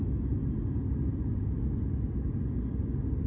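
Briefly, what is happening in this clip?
Steady noise of a jet airliner in flight heard from inside the cabin, engines and airflow together.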